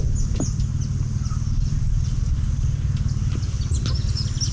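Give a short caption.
Outdoor ambience.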